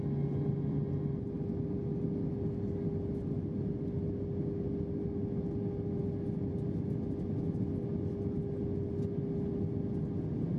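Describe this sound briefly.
Steady cabin noise inside an Airbus A320-232 on the descent to land: the rush of air along the fuselage with the drone of its IAE V2500 engines.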